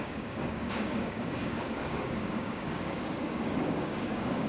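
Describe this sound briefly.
London Underground Northern Line train (1995 stock) heard from inside the carriage.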